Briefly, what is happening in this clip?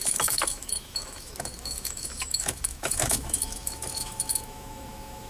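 Car keys jangling on their ring and clicking in a Fiat 500's ignition lock as the key is handled and turned, just before the engine is started.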